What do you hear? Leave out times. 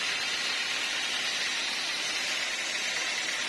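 Homemade band sawmill running steadily, its band blade sawing through a mahogany log with an even, high hiss.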